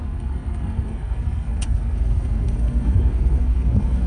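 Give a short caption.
Car driving in the rain, heard from inside the cabin.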